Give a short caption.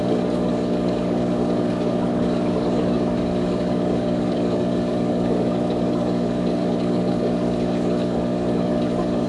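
Aquarium water pump running with a steady, even hum made of several low tones, unchanging throughout.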